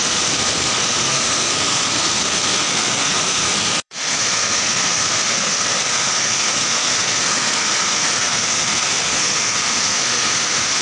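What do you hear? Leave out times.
Waterfall and rocky stream rushing steadily.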